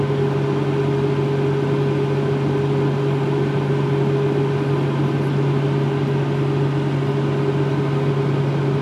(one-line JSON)
{"title": "Neringos sav., Lithuania - Navigational Tower", "date": "2016-07-31 12:07:00", "description": "Recordist: Raimonda Diskaitė\nDescription: Near a navy navigation tower near the beach on a sunny day. Industrial sound, wind and insects in the background. Recorded with ZOOM H2N Handy Recorder.", "latitude": "55.32", "longitude": "20.99", "altitude": "2", "timezone": "Europe/Vilnius"}